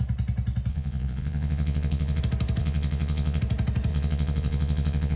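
Royal Enfield Meteor 350's single-cylinder engine idling through a Mini Punjab free-flow aftermarket silencer, giving a steady, rapid thump. The beat is a little uneven at first and settles about a second in.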